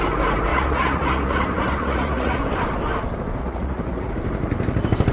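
Roadside traffic: a motor vehicle engine runs steadily, and from about four and a half seconds in a rapid low throbbing grows louder as a vehicle passes close by.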